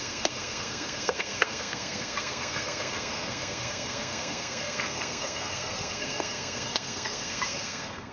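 Steady sizzling hiss of food cooking on a flat-top griddle, with scattered small pops and crackles. It cuts off suddenly near the end.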